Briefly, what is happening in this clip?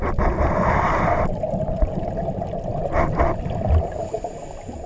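Scuba regulator exhalation bubbles underwater.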